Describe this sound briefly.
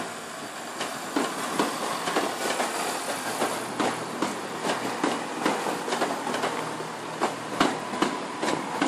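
Greater Anglia Class 170 Turbostar diesel multiple unit approaching and passing close by, its diesel engine droning steadily and growing louder.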